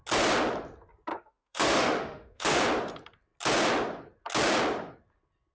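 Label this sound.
rifle gunfire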